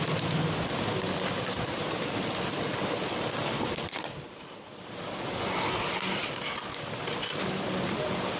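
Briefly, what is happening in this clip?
Hands handling a cardboard retail box and its clear plastic packaging tray: scattered clicks, rustles and crinkles.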